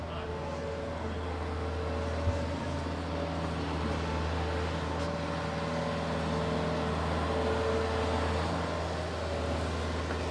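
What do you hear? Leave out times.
An engine running steadily: a low drone with a few held tones above it that shift slightly now and then, over general street noise.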